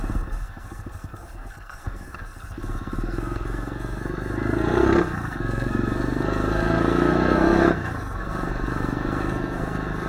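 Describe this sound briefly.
125 cc pit bike's single-cylinder four-stroke engine under way.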